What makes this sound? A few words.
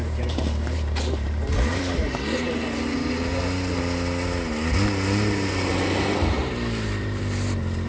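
snowmobile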